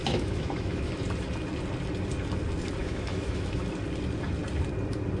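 Beaten egg sizzling gently in a buttered frying pan on low heat, stirred with chopsticks, with a few faint taps against the pan.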